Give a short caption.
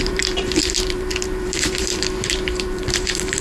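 Wrapping being torn and crumpled off a board game box by hand.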